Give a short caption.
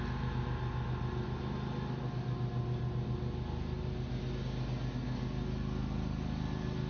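Exmark stand-on commercial mower with its engine running steadily under load, blades cutting through and mulching dry leaves on the lawn.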